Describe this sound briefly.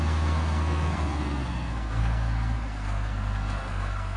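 Steel-drum road roller's diesel engine running while it compacts the subgrade, growing steadily louder as it comes close.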